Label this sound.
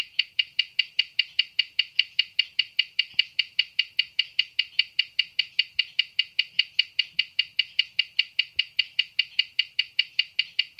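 watch movement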